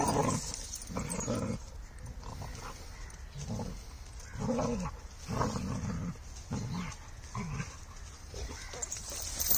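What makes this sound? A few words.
dog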